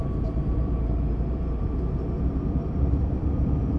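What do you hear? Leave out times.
MAN NÜ 280 Lion's City city bus running on the move, its diesel engine and ZF automatic gearbox giving a steady drone.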